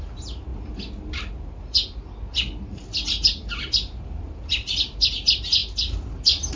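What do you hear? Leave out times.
Eurasian tree sparrows chirping: many short, high chirps, some single and some in quick runs.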